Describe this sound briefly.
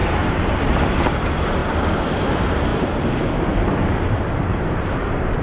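Boeing 737-800's CFM56-7B turbofan engines at takeoff thrust during the takeoff roll, a steady even jet noise.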